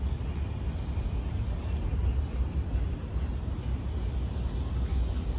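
Wind buffeting the microphone, a low, fluttering rumble over a faint, even outdoor background hiss.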